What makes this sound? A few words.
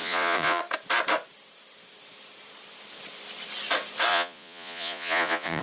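power tool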